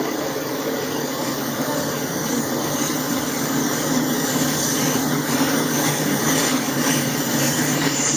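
Freight train boxcars rolling past: a steady rumble of steel wheels on rail.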